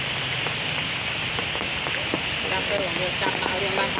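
Steady rain hiss with scattered sharp drop taps that come more often in the second half.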